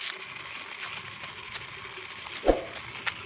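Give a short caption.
Small battery-powered toy car running over gravel and stones.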